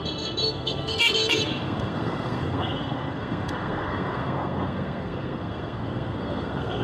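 Street traffic noise with a vehicle horn honking, sounding twice sharply and loudly about one and a half seconds in.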